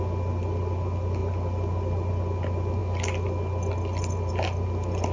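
Baby's wet mouthing and lip-smacking noises, with a few faint clicks, over a steady low electrical hum.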